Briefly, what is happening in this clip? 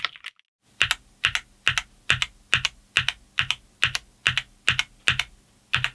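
YUNZII YZ87 gasket-mount mechanical keyboard with YUNZII Milk linear switches and PBT double-shot keycaps being typed on quickly.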